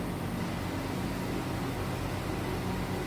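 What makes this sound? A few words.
machine hum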